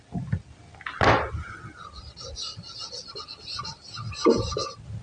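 Marker pen writing on a whiteboard: a sharp tap about a second in, then thin squeaky, scratchy strokes as the words are written.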